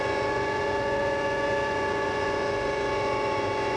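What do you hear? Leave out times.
Hummingbird helicopter with a Donovan drag-race V8 engine running steadily in flight, heard from inside the cockpit as a constant whine of engine and rotor drive.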